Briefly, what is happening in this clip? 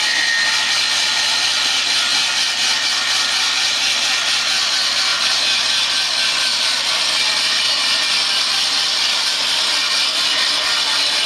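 Circular saw cutting into a long wooden shaft as it spins on a homemade lathe, turning it down. A steady, even rushing noise that holds at one level throughout.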